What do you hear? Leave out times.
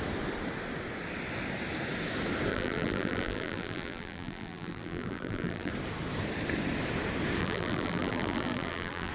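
Small waves breaking and washing up a sandy beach.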